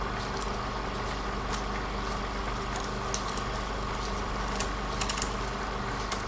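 A machine running with a steady low hum and scattered light clicks, and a sharper click near the end as it stops.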